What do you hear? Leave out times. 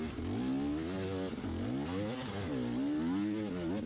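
Dirt bike engine revving up and down again and again as the throttle is worked, its pitch repeatedly rising and falling.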